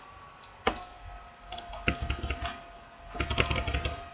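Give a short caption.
Computer keyboard keys and mouse buttons clicking in scattered clusters, a few keystrokes at a time, with a faint steady hum underneath.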